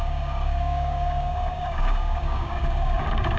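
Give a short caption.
Excavator's diesel engine running inside the cab, with a steady whine over the low rumble and a few sharp clanks as the arm and bucket dig.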